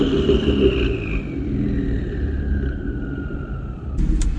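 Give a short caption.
Straight-piped 3.5 L EcoBoost twin-turbo V6 of a 2018 Ford Explorer Sport, with catless downpipes, an X-pipe and a Borla S-Type cat-back, driving past close and pulling away. The exhaust is loudest at the pass and fades as the vehicle goes, with a high whine falling in pitch.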